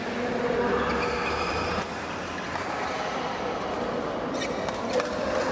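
Badminton rackets hitting a shuttlecock in a rally: several sharp hits, about one a second, over a steady din in a large hall.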